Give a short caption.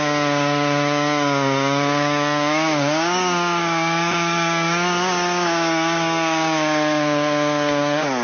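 Two-stroke chainsaw running at full throttle while cutting into a standing tree trunk to fell it; the engine note sags and recovers again and again as the chain bites into the wood.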